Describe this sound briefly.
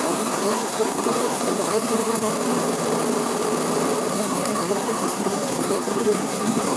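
Wind and road noise at highway speed, picked up by a camera mounted on a car's front grille.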